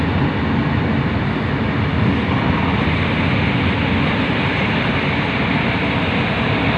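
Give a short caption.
Steady running noise of a high-speed train in motion, heard from inside the carriage: an even rush with a strong low rumble and no breaks.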